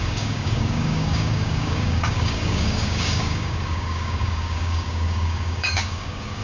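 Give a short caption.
Ceramic bowls and a metal spoon clinking a few times as bowls are set down on a table.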